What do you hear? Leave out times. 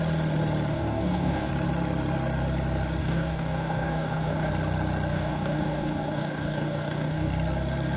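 Model steam engine running steadily.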